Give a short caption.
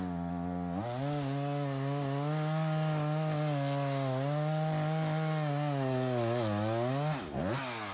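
Gasoline chainsaw running at high revs while cutting up fallen tree trunks, its pitch dropping briefly and climbing back several times as it works through the wood.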